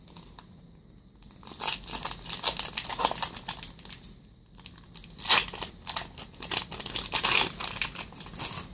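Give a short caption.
Foil Yu-Gi-Oh! booster pack crinkling in the hands and being torn open.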